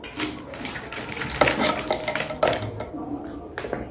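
Metal spoon scraping and clinking against a glass plate of crab and rice, a string of irregular clicks and scrapes, loudest between about one and a half and three seconds in.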